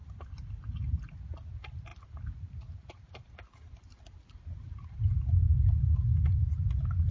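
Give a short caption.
A dog crunching maize kernels picked off the ground: many short, sharp crunches and clicks all through.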